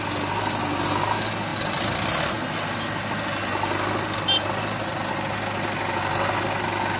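Diesel engines of a Mahindra 575 DI tractor and a JCB 3DX backhoe loader running steadily at idle: an even low hum with no revving.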